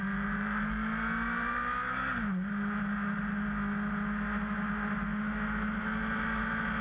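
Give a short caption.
Sport motorcycle's engine running hard under acceleration, with wind rush.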